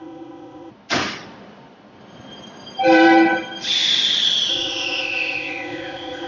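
Electric local train departing: a brief sharp hiss about a second in, then a short horn blast of about half a second, the loudest sound, followed by the motors whining with a pitch that glides downward as the train pulls past with steady rail running noise.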